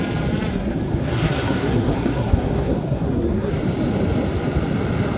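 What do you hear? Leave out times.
Steady rumble of wind buffeting the microphone.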